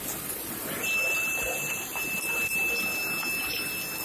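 Water poured from a glass into a pan of hot masala paste frying in oil, starting about a second in with a soft splashing hiss and a few small ticks. A thin steady high tone begins at the same moment and runs on.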